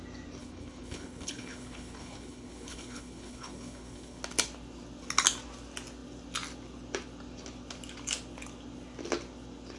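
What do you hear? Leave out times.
Close-miked eating: bites and chewing with scattered crunchy crackles.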